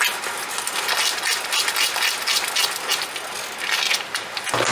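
Silicone spatula stirring and scraping a thick, cooking milk-and-ricotta kalakand mixture in a nonstick pan: quiet, irregular wet clicks and scrapes as the mixture is reduced and kept from sticking to the bottom.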